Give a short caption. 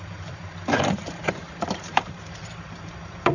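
Skoda Fabia's hard plastic battery tray and trim cover being worked loose and lifted out of the engine bay: repeated clicks, knocks and rattles of plastic against plastic and metal.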